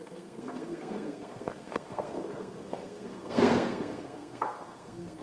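Footsteps on a hard tiled floor, irregular knocks as someone walks, over faint background voices. A short, loud rush of noise comes about three and a half seconds in.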